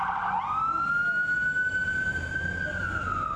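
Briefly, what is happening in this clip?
A siren wail.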